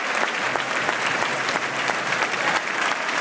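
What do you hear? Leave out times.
Large stadium crowd applauding steadily, many hands clapping at once.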